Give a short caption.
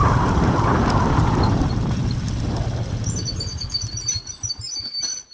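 Small motorcycle engine running steadily while riding, with wind noise on the microphone.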